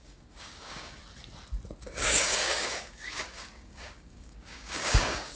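Handling noise from a phone held close to the body: two spells of rustling and rubbing against fabric, the louder one about one and a half seconds in, then a few soft thumps near the end.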